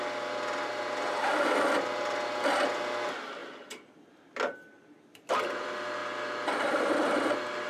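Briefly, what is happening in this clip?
Mill-drill spindle motor running a drill chuck, with a steady whine and hum.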